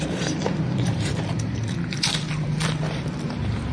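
Close-up chewing of a mouthful of rice and water spinach, wet mouth sounds with scattered crisp crunches, the sharpest about two seconds in, over a steady low hum.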